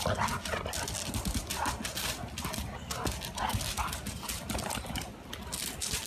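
Two dogs romping on concrete: rapid, irregular clicking and scuffing of claws and paws on the hard surface as an English setter and a puppy wrestle and dart about.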